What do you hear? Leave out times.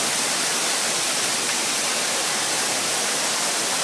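Water pouring down a large man-made indoor waterfall over an artificial rock wall: a steady, even rush of falling water.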